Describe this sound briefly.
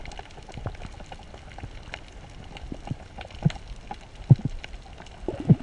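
Water splashing and gurgling around a camera carried by a snorkeler, underwater and at the surface.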